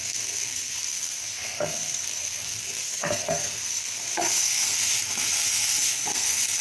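Spiced potato cubes frying in a nonstick pan, a steady sizzle with a few light knocks. From about four seconds in, the sizzle grows louder and brighter as the pan is tossed.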